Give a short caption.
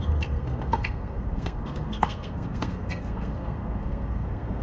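Pickleball rally.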